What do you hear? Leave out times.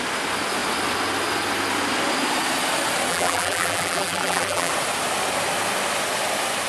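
Steady hiss of heavy rain and tyres spraying through water on a wet road, as a MAN double-decker bus comes up, passes close and pulls away.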